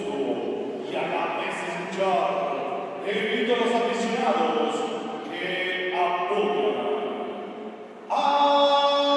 Puebla - Mexique
Puebla Arena
Une soirée Lucha Libre
ZOOM H6
Puebla, México, 23 November 2021